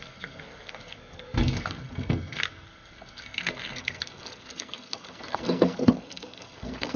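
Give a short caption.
A thin stream of tap water running into a stainless steel sink as eggs are rubbed clean under it by hand.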